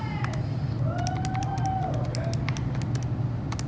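Plastic keys of a TI-84 Plus graphing calculator being pressed, a run of sharp irregular clicks, several a second, as an expression is entered. A faint wavering hum sounds under the clicks in the first half.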